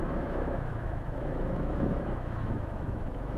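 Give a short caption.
A motorcycle engine running steadily as the bike rides along, its pitch drifting a little.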